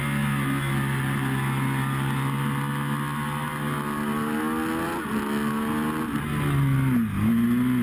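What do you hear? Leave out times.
Ducati 1199 Panigale's 1198 cc Superquadro V-twin at racing speed on track.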